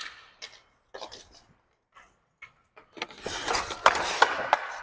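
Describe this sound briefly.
Roller hockey play on a concrete rink.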